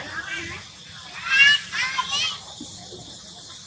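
Two short, high-pitched vocal cries in quick succession about one and a half seconds in, over a steady high hiss.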